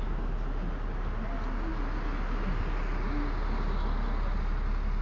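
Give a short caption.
NEFAZ 5299 city bus idling at the stop with its doors open: a steady low engine hum.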